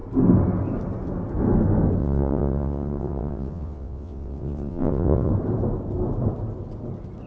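Thunder rolling: a deep rumble that breaks in sharply about half a second in and swells twice more as it rolls on.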